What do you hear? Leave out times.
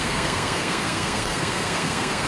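A fast, shallow river rushing over boulders and stones: a steady, unbroken wash of water noise.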